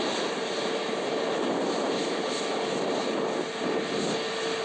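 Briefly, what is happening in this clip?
Airbus A321neo's CFM LEAP-1A turbofan engines running at taxi power: a steady rushing drone with a whine held at one pitch, swelling louder now and then.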